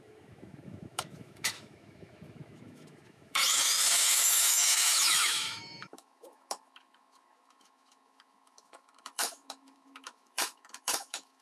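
A DeWalt DW716 12-inch compound miter saw cuts through a piece of wood stair trim molding in one loud stroke of about two and a half seconds, then winds down. It comes after a couple of light clicks while the piece is set on the saw, and is followed near the end by several sharp clicks as the piece is fitted.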